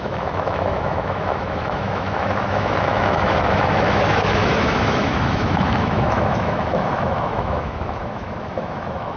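Mercedes-Benz X350d pickup driving past on a gravel track: its V6 diesel engine and the tyres crunching over gravel. The sound swells to its loudest about three and a half seconds in, then fades as the truck drives away.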